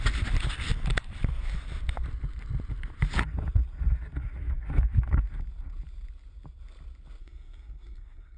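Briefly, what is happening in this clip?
Snowboard sliding over snow, a low steady rumble with scattered scrapes and crunches.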